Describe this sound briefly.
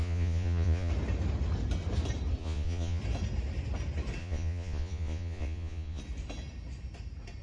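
Tail end of a freight train rolling past: gondolas and a last flatcar give a steady low rumble of steel wheels with clicks over the rail joints.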